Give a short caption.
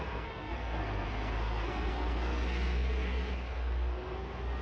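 Street traffic: cars and a light box truck driving past, a continuous engine and tyre noise over a steady low rumble.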